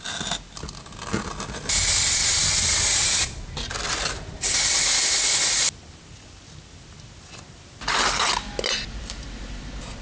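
An aerosol spray-paint can spraying in two steady hissing bursts of about a second and a half each. Near the end comes a short ripping sound of masking tape being peeled off.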